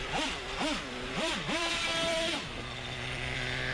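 Traxxas Revo 3.3's nitro two-stroke engine blipped three times in quick succession, each time rising and falling in pitch. It is then held at higher revs for about a second before dropping back to a steady idle.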